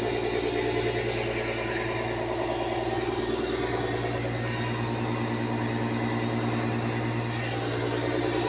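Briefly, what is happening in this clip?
A fishing boat's inboard diesel engine running steadily, a constant low drone with a fast, even throb.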